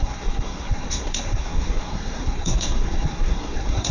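Computer mouse clicking: three pairs of quick sharp clicks, about a second and a half apart.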